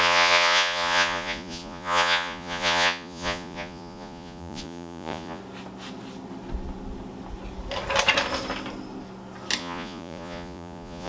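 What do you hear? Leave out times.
A metal floor jack and its steel handle being handled on a concrete garage floor: irregular scraping rattles and sharp metallic clinks, as the jack is set under the car to lift it.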